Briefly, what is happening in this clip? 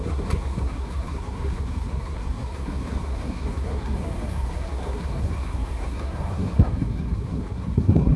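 Engine of a heavy armoured police truck running as it rolls slowly past, a steady low rumble.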